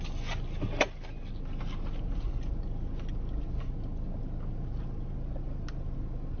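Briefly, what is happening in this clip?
Steady low rumble of a parked car's cabin with the car running.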